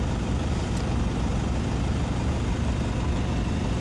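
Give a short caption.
A vehicle engine running steadily at idle.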